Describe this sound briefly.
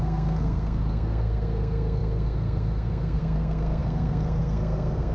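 Universal U650 tractor's four-cylinder diesel engine running steadily under load while pulling a three-furrow plough, heard from inside the cab.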